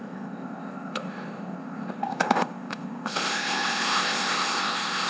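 A cordless drill/driver runs for about two seconds, starting about three seconds in, with a steady motor whine as it drives a screw to fasten a power center's cover panel. Before that come a few light clicks as the metal cover is handled.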